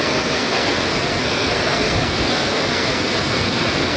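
Roar of the Devil's Throat at Iguazú Falls: a huge volume of water plunging into the gorge, a steady, loud rush of white noise with no let-up, with spray and wind buffeting the microphone.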